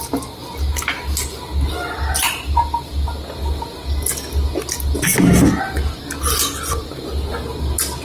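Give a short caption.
Close mouth sounds of someone chewing small soft berries.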